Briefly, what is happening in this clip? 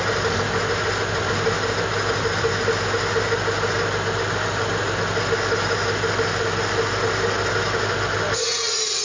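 Buzz saw driven by a Farmall Cub tractor's four-cylinder engine: the spinning blade hums steadily over the idling engine.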